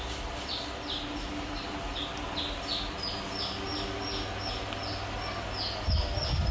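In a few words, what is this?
bird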